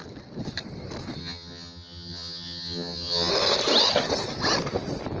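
Hosim 1/16-scale brushless RC truck on paddle tyres driving over gravel: tyre and gravel noise with the motor's high whine rising and falling, loudest as it runs close by about three and a half seconds in.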